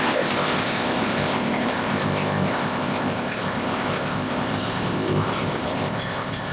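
Stone-crushing plant running: the crusher, screens and conveyor belts give a loud, steady machine noise.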